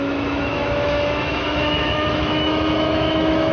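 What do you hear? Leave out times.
Sotetsu 8000-series electric train 8701F heard from on board: the traction motor whine climbs steadily in pitch as the train gathers speed, over the rumble of wheels on the rails.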